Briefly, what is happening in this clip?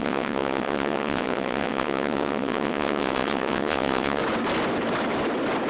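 Motorboat engine running steadily at towing speed under a loud rush of wind and churning water.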